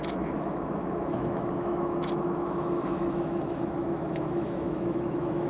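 Boeing 787-8's GEnx-1B jet engines at taxi power, heard from a distance as a steady rushing hum with a constant low-pitched drone running through it.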